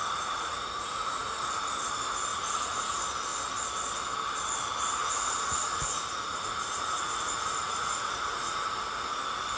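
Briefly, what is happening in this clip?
Ultrasonic dental scaler running as it removes heavy tartar from a smoker's teeth: a steady high-pitched whine over the hiss of its water spray.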